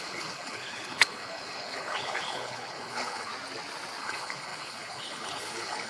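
Stream water running and trickling, with a single sharp click a little over half a second in.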